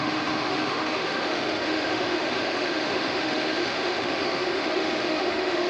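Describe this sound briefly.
Drill press running steadily, its motor and spindle turning while the bit bores mounting holes in a metal bar.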